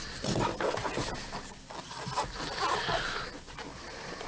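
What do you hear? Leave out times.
Gloved hands handling and opening a cardboard trading-card box.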